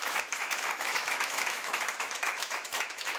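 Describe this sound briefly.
Audience applauding.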